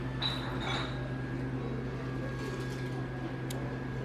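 Steady low hum of a restaurant dining room, with a few faint clinks and one sharp click near the end.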